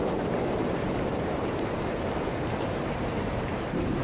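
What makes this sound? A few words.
thunderstorm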